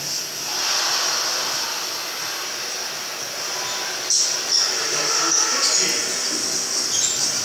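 Basketball game on a TV: athletes' sneakers squeaking on the court several times near the middle, over a faint broadcast voice.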